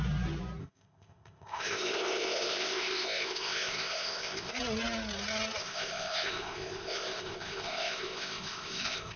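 String trimmer edging grass along a curb, its line cutting with a pitch that wavers up and down. It starts about one and a half seconds in and stops just before the end.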